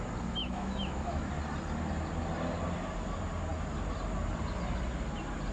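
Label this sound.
tractor engine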